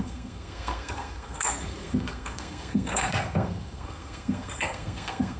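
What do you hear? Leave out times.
Scattered light metallic clicks and clinks, irregular and faint, from handling the crankshaft with its connecting rods attached as it is taken out of its stand.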